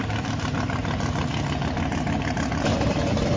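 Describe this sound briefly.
Classic and custom cars pulling out and driving past slowly one after another, engines running at low revs: a lowered Chevrolet S-10 pickup, a 1965 Ford Galaxie 500.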